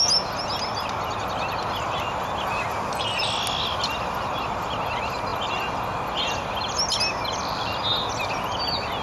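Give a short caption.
Small birds chirping and calling in short, scattered notes over a steady background hum of outdoor noise.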